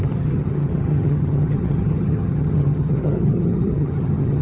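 Steady cabin noise inside an Airbus A320 airliner: a dense low rumble from the running engines and airflow, with a constant hum on top. About three seconds in, a short, faint wavering tone rises above it.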